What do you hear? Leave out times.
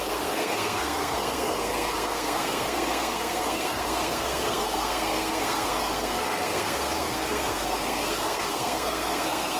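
Heavy rain falling, a steady even hiss loud enough to drown out speech.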